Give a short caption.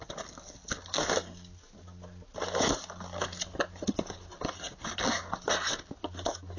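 Cardboard trading-card blaster boxes and foil card packs being handled: crinkling and rustling.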